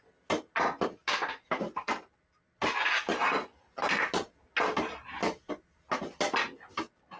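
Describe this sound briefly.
Hockey stick blade stickhandling a ball across carpet: a rapid, irregular run of knocks and taps broken by short brushing swishes as the blade drags back and forth.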